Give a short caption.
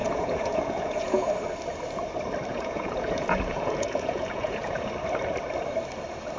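Underwater sound picked up through a dive camera's housing.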